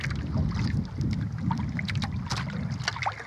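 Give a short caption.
Steady low wind rumble on the microphone aboard a small boat at sea, with scattered light clicks and knocks from handling.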